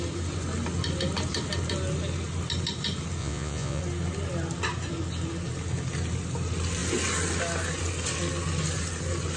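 Daal mash frying and sizzling in a clay pot as white butter is dropped in and stirred with a wooden spoon, the spoon scraping against the clay. A few sharp clicks of the spoon on the pot come about one and a half to two and a half seconds in, and the sizzle grows louder from about six and a half seconds in.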